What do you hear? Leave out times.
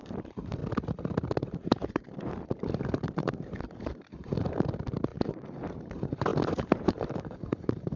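Ice skate blades scraping and rattling over rough, frost-covered natural ice, close to the microphone, with a dense crackle of small knocks. Wind buffets the microphone.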